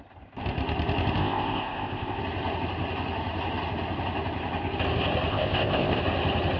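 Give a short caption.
Escorts 335 tractor's diesel engine running steadily and loud, close by, as it drives its front-mounted reaper through standing wheat.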